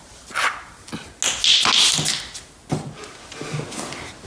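Sharp taps and clatters of a small hard ball striking the tile floor, with a quick run of loud taps about one and a half seconds in and fainter single taps after.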